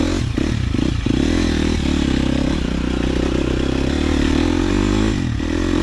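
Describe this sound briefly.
KTM 250 SXF dirt bike's 250 cc single-cylinder four-stroke engine running under load as it is ridden, revs rising and falling, with frequent short knocks and rattles over rough ground.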